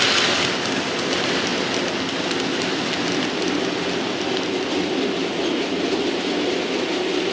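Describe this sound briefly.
OO gauge model trains running through a station: a continuous whirring hiss of small wheels on the track and the motors.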